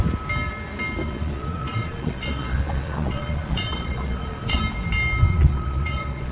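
A train rumbling steadily, with a bell ringing about twice a second over it.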